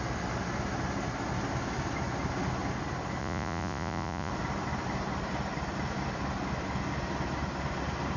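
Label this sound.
locomotive engine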